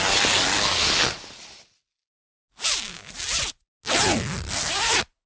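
Zippers being pulled in four separate zips with short silences between: a long zip of about two seconds, a shorter one of about a second, another of about a second and a half, and a quick one near the end.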